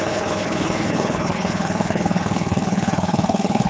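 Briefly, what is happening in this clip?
Small air-cooled single-cylinder engine idling with an even thumping beat.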